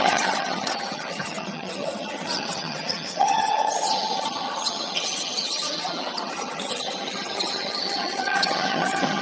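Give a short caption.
Indoor basketball game sounds on a hardwood court: sneakers squeaking, the ball bouncing, and players' short calls and shouts.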